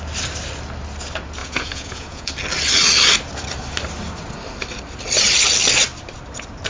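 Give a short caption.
Paper book pages being handled and rustled on a wooden board.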